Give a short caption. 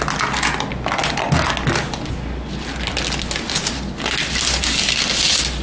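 Parchment paper crinkling and rustling in irregular bursts as a set slab of caramel is lifted out of its lined dish and the paper is pulled back from it.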